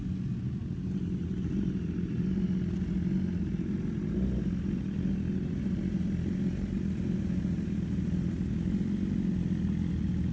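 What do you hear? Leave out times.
Sport motorcycle engines running steadily.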